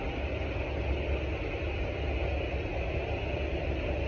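Steady low rumble with an even hiss of air, machinery noise heard inside the enclosed cargo hold of a Boeing 787-9.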